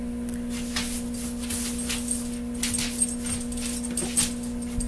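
Scattered light clicks and small metallic jingles, like metal tags or keys jangling, over a steady electrical hum.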